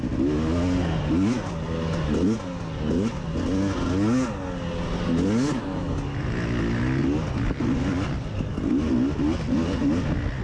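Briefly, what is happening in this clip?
Off-road racing engine at race pace, revving up and dropping back again and again as the rider works the throttle and shifts.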